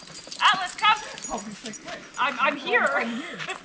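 Indistinct talk among a group of people a short way off, with a dog moving about close by.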